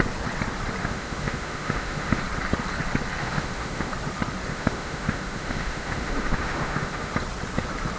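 Spinning reel being cranked steadily, reeling in a hooked fish from the bottom, with fast irregular ticking and knocking over wind and sea noise.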